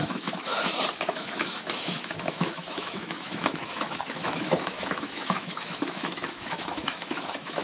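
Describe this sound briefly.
A group of pigs feeding together at a trough, chomping and slurping a wet mash of feed and water in a steady, irregular crackle of small wet clicks.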